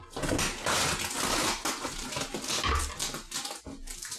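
Cardboard box and packaging rustling, crinkling and knocking as items are dug out of it by hand, with scattered sharp clicks.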